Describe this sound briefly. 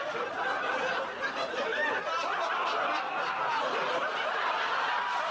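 Studio audience laughing.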